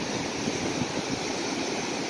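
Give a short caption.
Ocean surf breaking on a rocky shore: a continuous, steady wash of waves that swells a little now and then.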